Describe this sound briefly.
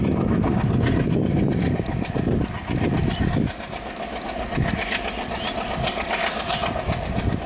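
ALCo WDG3A diesel locomotive hauling a rake of BCNA covered freight wagons past, its engine running with the wagons' wheels clattering over the rails.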